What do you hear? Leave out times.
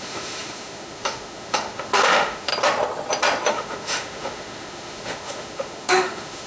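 Scattered clicks and knocks of a motorcycle hydraulic clutch master cylinder and its piston being handled and fitted together in a steel drain pan.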